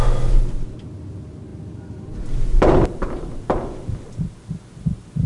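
A low hum for about a second, then two sharp knocks on a door, then soft, low thumps in an uneven heartbeat-like rhythm.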